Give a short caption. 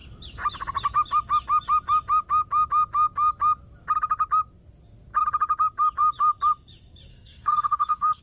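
Female zebra dove (perkutut) giving its rapid 'ngerot' call, the call used as a trapping lure.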